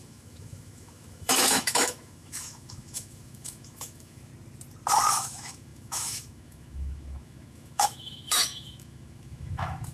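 Metal ladle clinking and knocking against a steel kadhai as boiled kidney beans are tipped into the masala and stirred. It is a series of separate clinks, the loudest about one and a half seconds in.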